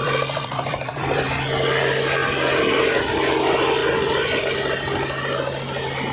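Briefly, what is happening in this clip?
Light helicopter's engine and main rotor running at takeoff power as it lifts off the pad.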